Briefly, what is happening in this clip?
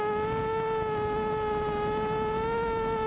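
ImmersionRC Vortex 250 Pro racing quadcopter's brushless motors and propellers whining in flight, the pitch wavering up and down with throttle.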